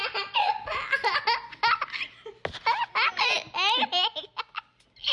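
A young girl giggling and laughing right at the microphone, with a woman laughing along, in several short bursts.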